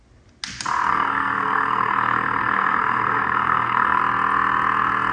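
A live bait aerator air pump is switched on with a click about half a second in, then runs with a steady, loud hum that reads about 71 dBA on a sound level meter.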